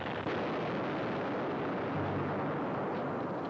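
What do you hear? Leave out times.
Dense, continuous noise of anti-aircraft gunfire and bomb explosions on an old wartime film soundtrack.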